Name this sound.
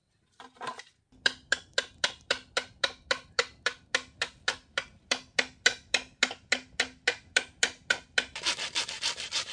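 bamboo cutting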